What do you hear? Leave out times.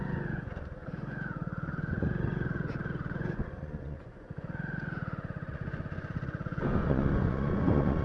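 Motorcycle engine running as the bike is ridden, its note changing with the throttle.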